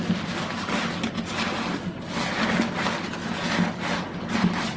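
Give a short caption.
Fresh silver-leaf mountain gum eucalyptus leaves rustling and crunching as they are pressed by hand into a metal pressure cooker pot. The rustling is irregular.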